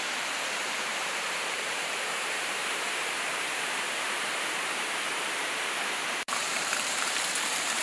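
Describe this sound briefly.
Waterfall water rushing: a steady, dense noise with no pitch.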